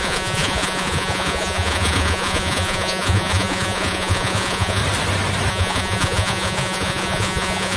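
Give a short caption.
Heavy rain falling steadily on corrugated metal roofs and the street.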